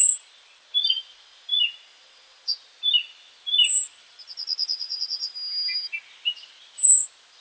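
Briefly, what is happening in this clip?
Small birds chirping and singing.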